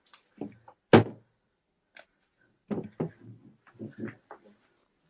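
Scattered knocks and bumps, the sharpest about a second in, as a phone is handled and moved around a small room.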